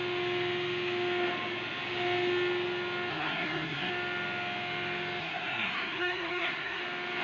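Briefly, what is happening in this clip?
Sawdust-making machine running steadily as it grinds wood into sawdust: a constant mechanical hum of unchanging pitch over a loud rushing noise.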